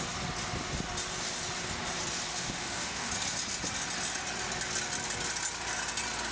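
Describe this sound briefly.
Citroën Kégresse half-track running steadily as it drives slowly past on a gravel path, its engine and tracked running gear heard together.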